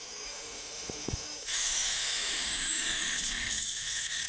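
Electric angle grinder with a cutoff wheel cutting through steel. About a third of the way in the cut grows louder and harsher, and the motor's pitch then sinks steadily as it bogs under the load of the cut.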